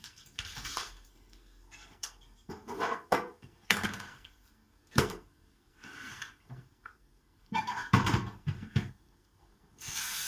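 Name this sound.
water tap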